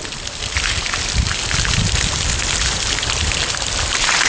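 A strong jet of water spraying from the outlet hose of a drum pump, fed by a siphon from a river, splattering over leaves and ground like heavy rain. The force of the spray shows the pump delivering at full strength: "so strong".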